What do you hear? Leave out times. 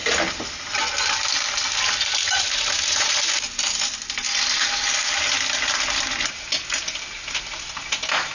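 An egg frying in oil in a ceramic-coated frying pan, sizzling and crackling.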